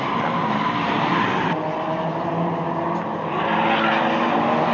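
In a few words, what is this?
drift car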